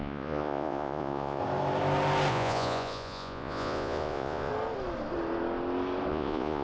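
Formula 5000 racing cars' V8 engines at high revs, the pitch climbing, easing off around three seconds in, then dropping sharply at a gear change about five seconds in before climbing again.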